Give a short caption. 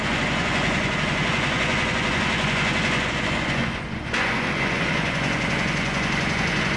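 Belt-driven wood shaving machine running, with its electric motor and cutter drum giving a steady whirr and a high whine while wood is fed in and shaved.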